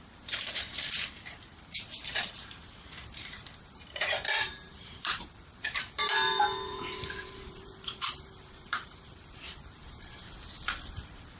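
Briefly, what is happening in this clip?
Irregular clinks and knocks of metal dishes and utensils being handled.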